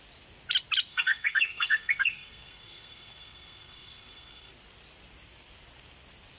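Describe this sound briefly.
Stripe-throated bulbul singing.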